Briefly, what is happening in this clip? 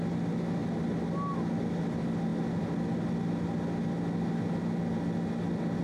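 Cabin noise of a Boeing 767-300ER in its climb after takeoff, heard beside the wing engine: the twin turbofans at climb power give a steady low drone with a few steady higher tones above it.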